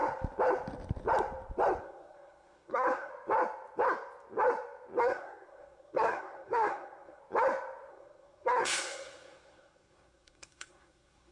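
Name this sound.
dog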